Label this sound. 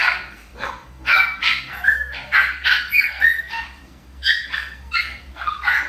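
dog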